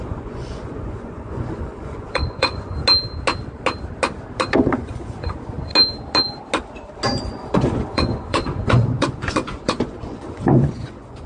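A steel masonry tool striking a brick again and again to trim it to fit a tight gap: a run of sharp taps, about three a second, many with a high metallic ring. The taps start about two seconds in, after a quiet start.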